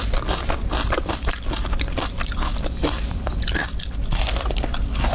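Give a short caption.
Soft, powdery ice coated in matcha powder being bitten and chewed close to the microphone: a dense, irregular run of crunches. A steady low hum sits underneath.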